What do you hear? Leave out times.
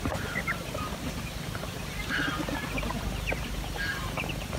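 A flock of young ducks peeping and chirping softly, with short calls overlapping as they feed.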